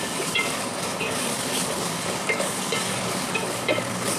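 Raw chicken pieces sizzling in oil and spice paste in a pot, stirred with a wooden spatula that knocks against the pot a few times.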